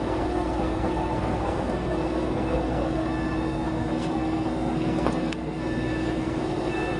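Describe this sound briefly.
Volvo EC220EL excavator running steadily, its engine and hydraulics working as the upper structure swings round.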